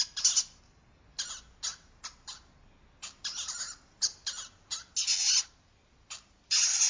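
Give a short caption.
Hamster running on a plastic saucer wheel.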